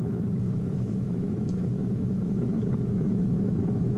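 Distant roar of an Ariane 5 rocket climbing with its solid rocket boosters still burning: a steady low rumble.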